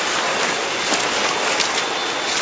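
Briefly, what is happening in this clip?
A river rushing steadily, a constant loud hiss of moving water.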